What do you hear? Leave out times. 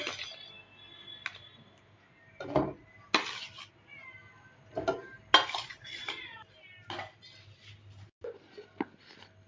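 Metal spoon and steel bowl clinking in a string of short knocks.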